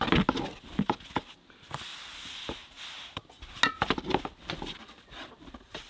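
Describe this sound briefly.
Long thin wooden rolling pin working a sheet of dough on a wooden board: repeated rolling and rubbing strokes with sharp knocks of the pin against the board.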